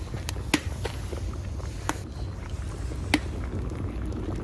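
Open wood fire burning under a hanging pot of soup, with three sharp crackling pops over a low steady rumble.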